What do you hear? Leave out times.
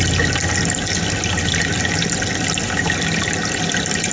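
Aquarium water bubbling steadily as a stream of air bubbles rises through the tank, a constant crackle of small pops over a steady low hum.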